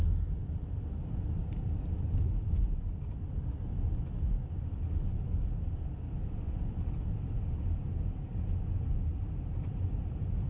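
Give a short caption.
Steady low rumble of a car driving at low speed, engine and tyre noise, with a few faint light clicks along the way.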